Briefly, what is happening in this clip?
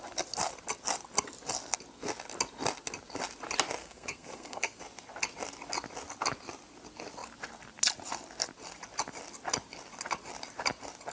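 A person chewing crispy deep-fried small crabs: dense, irregular crunching and crackling of the fried shells.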